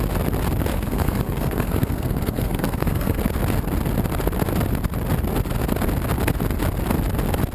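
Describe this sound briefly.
Motorcycle cruising on the road: a steady rush of wind on the microphone mixed with the engine's low drone, with no changes in pace.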